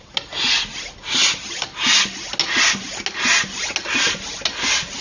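Bicycle air pump being worked in quick, regular strokes, starting about half a second in. Each stroke is a hiss of air with a click, about one and a half strokes a second, as it pushes air through a hose into a giant latex balloon.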